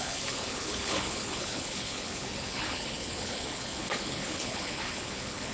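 Steady hiss of the TIG torch's argon gas flow, with a sharp click about three and a half seconds in as the arc is struck, then the soft hiss of the TIG arc starting the root pass on stainless steel pipe.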